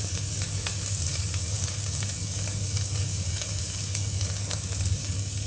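Paneer cubes frying in a thin film of oil on a flat nonstick pan: a steady sizzle with scattered small crackles, over a steady low hum.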